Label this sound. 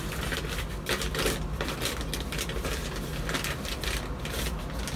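paper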